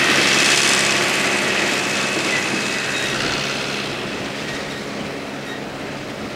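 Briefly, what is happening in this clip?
Narrow-gauge diesel train passing and drawing away: engine and wheels rumbling on the track.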